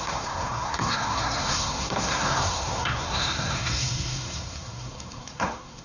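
Metal spatulas scraping and clacking across the steel top of a Blackstone griddle, over a steady sizzle of cabbage shreds left on the hot surface. A few sharp metal-on-metal clacks stand out, the loudest about five and a half seconds in.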